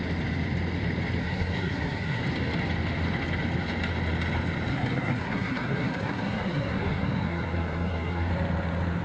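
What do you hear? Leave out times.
Kubota DC-105X combine harvester cutting rice, its engine and machinery running with a loud, steady drone.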